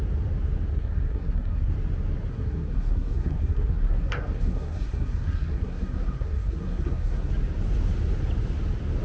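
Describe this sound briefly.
Steady low rumble aboard a Seine river tour boat under way: its engine and the water beneath it.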